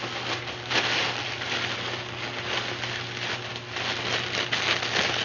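Clear plastic packaging crinkling and rustling as it is handled and pulled open, a busy crackle of many small sharp sounds that swells and eases.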